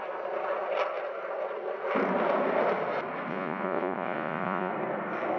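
F-16 fighter jet's engine noise during a display climb: a steady, loud rush that deepens and swells about two seconds in.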